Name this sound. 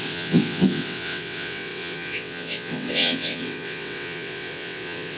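running water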